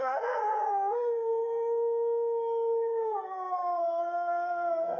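Blue heeler–catahoula mix dog howling: one long howl that swoops up at the start and holds a steady note, then drops to a lower held note a little after three seconds in before cutting off near the end.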